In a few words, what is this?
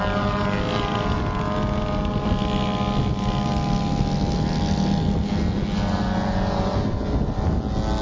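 model airplane engine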